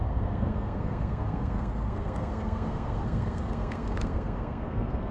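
Steady outdoor rushing noise with a deep rumble, and a faint steady low hum under it.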